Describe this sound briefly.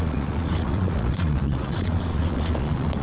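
Sulcata tortoise biting and chewing leafy greens: irregular crisp crunches and snaps as its beak tears the leaves, over a steady low background hum.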